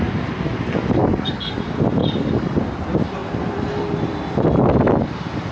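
Street traffic noise, vehicles passing continuously, with a louder swell about four and a half seconds in.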